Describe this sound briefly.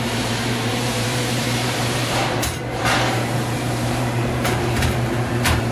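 Steady low machine hum, with scattered light metal clicks and knocks as a galvanised sheet-metal deck panel is handled and seated in a vending machine cabinet.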